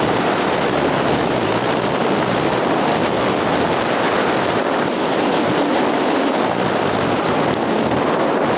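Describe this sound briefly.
Mountain bike descending fast on a gravel and stone track: tyres rumbling over the loose surface and wind rushing over the microphone, with small knocks and rattles from stones.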